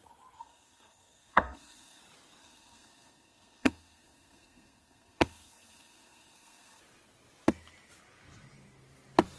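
Five sharp, single cracks, each followed by a short fade, about one and a half to two and a half seconds apart.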